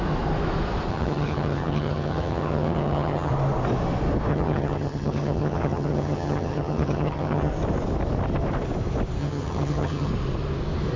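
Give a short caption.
Wind rushing over the microphone while riding an electric motorbike through city traffic, a steady loud rumble with road and traffic noise mixed in.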